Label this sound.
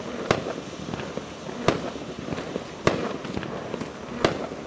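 smoke tube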